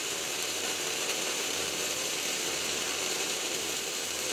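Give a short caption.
Electric welding arc on the forwarder's blade, crackling and hissing steadily in one long continuous bead.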